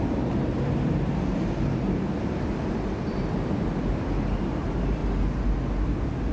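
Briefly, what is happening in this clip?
Steady road traffic passing close by: a continuous rumble and hiss of cars and vans on the road.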